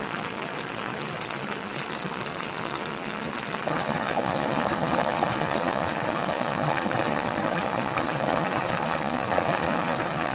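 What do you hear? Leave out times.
Stream water rushing and splashing down a small rocky cascade, a steady noise.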